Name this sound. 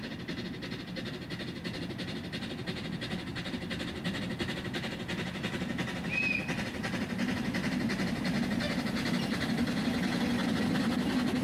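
steam train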